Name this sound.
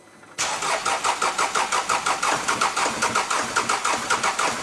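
car engine starter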